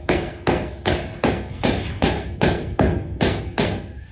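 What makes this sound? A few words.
rubber mallet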